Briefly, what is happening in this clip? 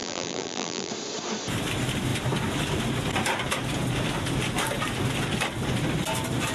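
Cab noise of a BR Standard Class 9F steam locomotive on the move.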